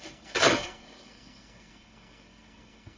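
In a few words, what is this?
dishes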